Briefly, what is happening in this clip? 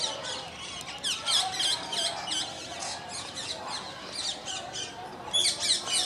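A flock of birds chirping and squawking without pause in the trees, many quick high chirps overlapping.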